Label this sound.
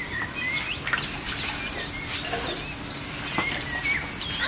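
chicken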